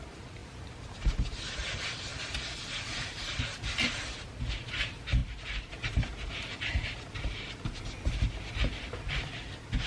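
Floured hands shaping a ball of bread dough on a plastic cutting board: soft, uneven swishes of skin rubbing over the dough, with light thumps against the board, starting about a second in.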